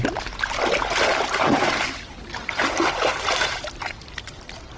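Splashing and sloshing in shallow muddy water as someone wades through it barefoot, in two runs of splashes, the loudest about one and a half seconds in.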